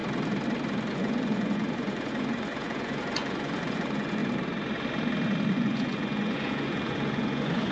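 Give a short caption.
Tractor diesel engine idling steadily close by, with a few sharp metallic clicks from the front three-point linkage and its pins being handled.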